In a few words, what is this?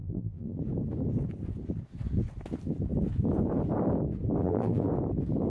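footsteps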